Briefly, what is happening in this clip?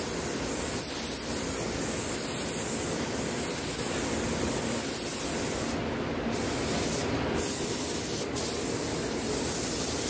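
Compressed-air spray guns hissing steadily as they spray dark paint onto furniture, with a steady low hum underneath. The hiss drops out briefly a few times.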